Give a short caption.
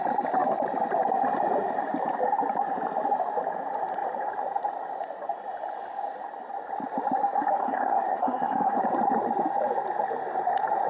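Underwater sound as heard through a housed camera.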